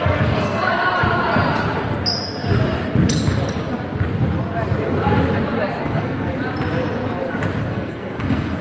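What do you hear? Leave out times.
Basketball bouncing on a hardwood court, with short high squeaks and players' indistinct calls, echoing in a large sports hall.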